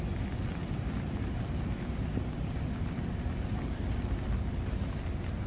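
Steady low rumble of road traffic mixed with falling rain, with no single passing vehicle standing out.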